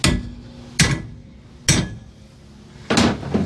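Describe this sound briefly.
A hammer striking a 1/8-inch steel plate clamped in a hitch-mounted bench vise, about a dozen hard, irregular blows, each ringing briefly in the metal. The beating tests whether the vise's screw holds or starts to loosen.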